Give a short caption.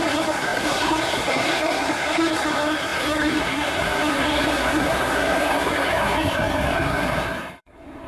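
Container wagons of an intermodal freight train rolling past at speed.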